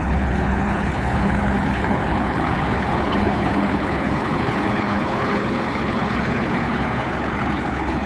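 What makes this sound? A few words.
motor grader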